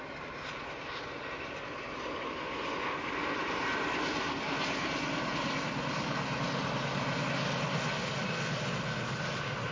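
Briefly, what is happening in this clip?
Indian Railways diesel locomotives working a passenger train: a low engine rumble builds as the train approaches.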